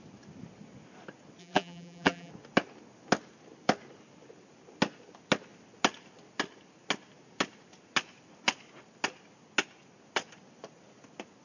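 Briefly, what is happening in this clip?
Gerber Jr. miniature machete splitting wood on a chopping block.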